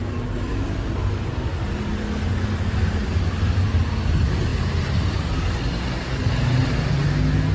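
Street traffic: vehicle engines running and passing, with a steady low engine drone that shifts in pitch and rises slightly near the end.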